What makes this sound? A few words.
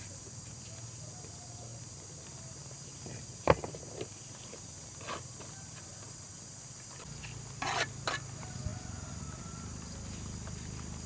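rooster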